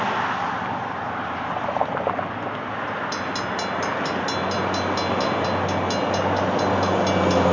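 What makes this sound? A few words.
crossing bell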